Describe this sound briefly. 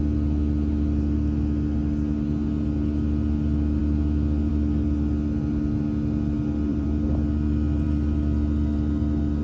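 Cabin noise of a Boeing 737-700 in the climb after takeoff: its CFM56-7B turbofan engines and the airflow make a steady, loud drone with a deep rumble and a constant hum.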